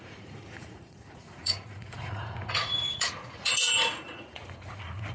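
Metal clanks and rattles of a chain-link gate and its latch being worked and swung: several sharp clinks with brief ringing, the loudest about three and a half seconds in.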